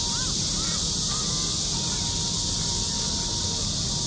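Outdoor ambience: a steady high hiss over a low rumble, with a faint steady tone and a few faint short rising-and-falling calls in the first second.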